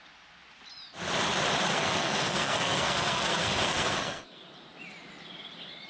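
Small woodland stream tumbling down a rocky cascade: a steady rush of water that cuts in abruptly about a second in and stops just as abruptly about three seconds later. Birds sing faintly before and after it.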